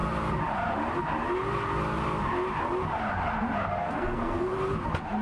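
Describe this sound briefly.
Turbocharged Lexus 1UZ-FE V8 of a Nissan 200SX drift car, heard from inside the cabin, revving up and down again and again through a drift run, with the tyres squealing and skidding.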